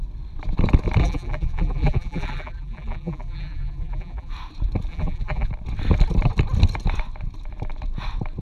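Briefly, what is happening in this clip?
Mountain bike ridden fast over a rough dirt trail: tyres rolling and the bike rattling, with frequent sharp knocks and clunks over bumps and roots, over a steady low rumble of vibration and wind on the microphone.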